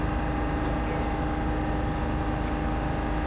Berlin: Vermessungspunkt Friedelstraße / Maybachufer - Klangvermessung Kreuzkölln ::: 27.11.2013 ::: 13:35
27 November, ~14:00